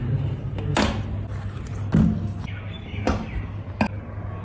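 Knife cutting a piece of leather on a glass tabletop: four sharp clicks about a second apart, the first the loudest.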